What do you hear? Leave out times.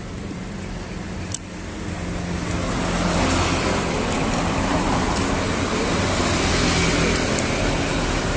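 Road traffic.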